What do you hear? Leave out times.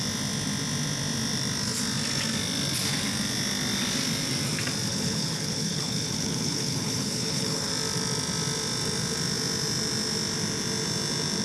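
Steady hum and bubbling of aquarium aeration and filters in a fish room.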